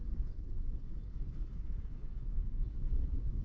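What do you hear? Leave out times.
Triumph Speed 400 single-cylinder motorcycle cruising at steady road speed, its engine buried under a loud, steady low rumble of wind on the microphone.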